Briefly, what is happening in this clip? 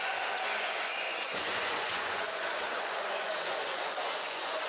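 Busy table tennis hall: celluloid-plastic balls clicking off bats and tables at many tables at once, with short high squeaks and a steady murmur of voices ringing in the large room.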